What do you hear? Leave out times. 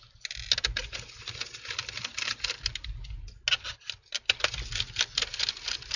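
Small clicks, taps and scraping of hand tools and plastic parts inside an opened laptop while the cooling-fan cable is unplugged and screws around the fan are worked with a small screwdriver.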